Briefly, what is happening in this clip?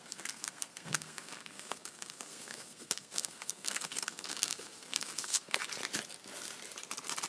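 Thin clear plastic bag around a set of drink mats crinkling and crackling as it is handled, in many quick, sharp crackles.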